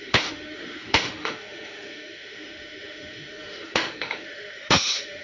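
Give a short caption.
Hand hammer striking a steel knife blade laid on a steel block, sharp metal-on-metal blows with a short ring.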